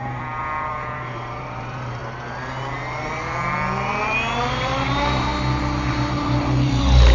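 Blade 700X electric RC helicopter spooling up: its motor and rotor whine rises steadily in pitch over several seconds, then holds level as the helicopter lifts off. A brief, loud low rumble comes near the end.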